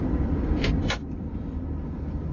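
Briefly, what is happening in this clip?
Airbus A330-900neo cabin noise in cruise: a steady rushing drone of airflow and engines.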